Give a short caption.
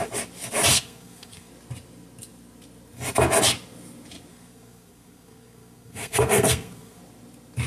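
Kitchen knife cutting through food onto a plastic cutting board.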